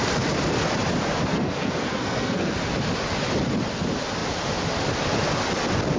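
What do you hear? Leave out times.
Baltic Sea surf breaking and washing up a sandy beach, a steady rush of waves, with wind blowing across the microphone.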